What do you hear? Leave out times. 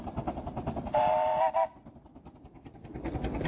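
No.6 Samson, a 15-inch-gauge 4-8-2 steam locomotive of the Romney, Hythe & Dymchurch Railway, approaching at speed with its rapid exhaust beats growing steadily louder.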